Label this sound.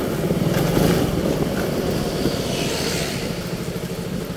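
motorcycle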